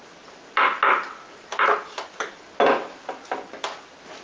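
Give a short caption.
Hands working a very wet multi-grain bread dough in a ceramic bowl: a run of sharp slaps and knocks.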